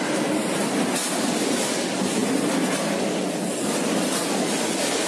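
Vertical form-fill-seal packing line running while it bags chicken parts: a loud, steady mechanical din without a clear beat.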